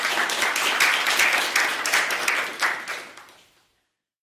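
Audience applauding: many people clapping at once, fading out about four seconds in.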